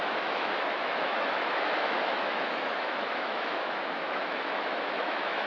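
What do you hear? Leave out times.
Ocean surf on a rocky coast, a steady continuous rush with no single waves breaking out from it.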